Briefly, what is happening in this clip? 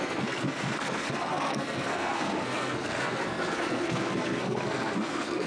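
Steady wind on the microphone and water sloshing at a boat's side, with a low steady hum underneath.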